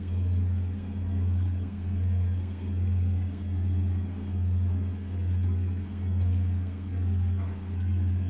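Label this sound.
hum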